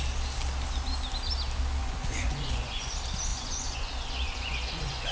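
Woodland ambience: small songbirds chirping and trilling on and off, over a steady low rumble.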